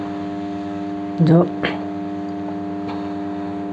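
Steady electrical mains hum with a ladder of evenly spaced overtones, interrupted once by a short sung syllable about one and a half seconds in.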